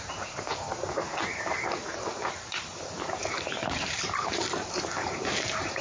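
Close-miked eating sounds of a person chewing a mouthful of rice and curry eaten by hand: irregular wet clicks and squelches, the loudest about three and a half seconds in.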